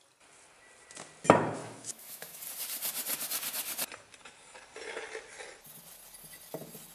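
A heavy thump about one and a half seconds in, then a cloth towel rubbing briskly over a wet metal cleaver blade for about two seconds to dry it. Lighter rubbing and a few soft knocks follow.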